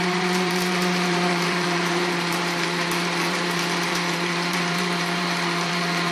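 Electric mixer grinder (mixie) running steadily at full speed, blending phalsa berries with sugar and water: a loud, even motor hum under a wide whirring wash.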